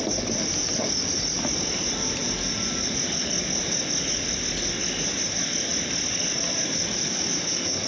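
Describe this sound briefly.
Crickets chirring steadily in a high, finely pulsing trill.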